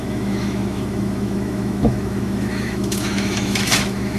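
Steady low hum of a kitchen appliance, with a soft thump about two seconds in and a short scratchy clatter near the end as a metal cookie cutter is handled on the dough.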